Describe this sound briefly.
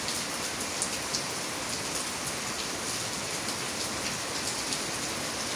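Steady rain falling on a bare dirt yard: an even hiss scattered with many short, close drop hits.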